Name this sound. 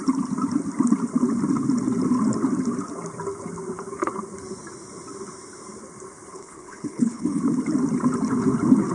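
scuba bubbles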